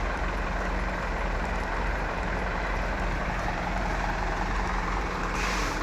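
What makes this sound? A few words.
machinery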